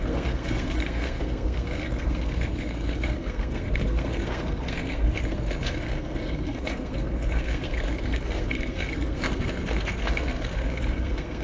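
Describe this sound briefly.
Steady low rumble of city traffic and road noise heard from a moving bicycle, heaviest in the deep bass, with wind on the microphone.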